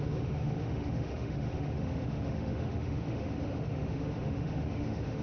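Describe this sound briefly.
Haughton traction elevator car travelling downward, a steady low hum and rumble of the ride heard from inside the car, even in level from start to end of the run.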